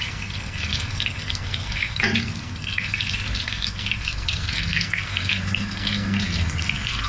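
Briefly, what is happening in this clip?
Butter and a little oil sizzling and crackling in a small pan over a gas flame as the butter browns.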